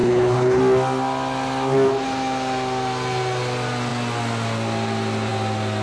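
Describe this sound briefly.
Benelli TRK502's parallel-twin engine running on a chassis dyno with its stock exhaust and a modified airbox.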